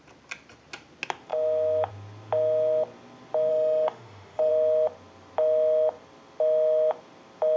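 Quick clicks from the Western Electric 2500 touch-tone keypad as the last digits are keyed, then, about one and a half seconds in, a busy signal from the off-hook handset: a two-tone beep half a second on, half a second off, about once a second. The called line is busy.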